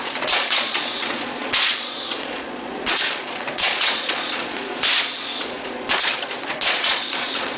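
H100D automatic poly bagger with bag spreaders cycling: repeated sharp clacks and short hissing bursts, about one or two a second, as the jaws and spreader probes move and the bag is sealed and dropped. A steady hum from the machine runs underneath.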